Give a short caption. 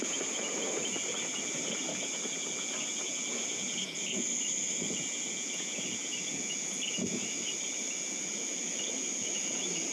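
Insects calling in a dense, steady high-pitched chorus.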